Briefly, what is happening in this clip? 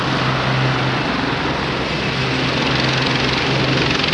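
Westland Navy Lynx helicopter, its twin Rolls-Royce Gem turbine engines and rotor running at power as it turns on the deck.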